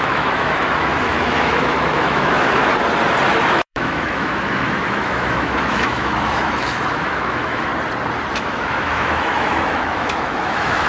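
Steady road traffic noise from cars in a city street. The sound drops out completely for a moment about three and a half seconds in.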